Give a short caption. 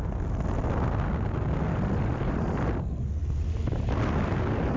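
Light high-wing airplane's engine and propeller running as it rolls along the ground, heard through heavy wind buffeting on the microphone. The sound dips briefly several times.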